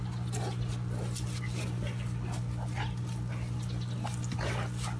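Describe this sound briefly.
Two Cane Corsos play-wrestling, with a few brief dog vocalisations.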